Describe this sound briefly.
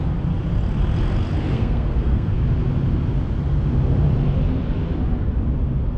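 Road traffic: motor vehicles passing.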